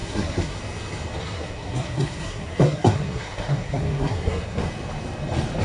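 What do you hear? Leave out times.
Class 376 Electrostar electric multiple unit running along, heard from inside the passenger saloon: a steady low rumble of wheels on rail.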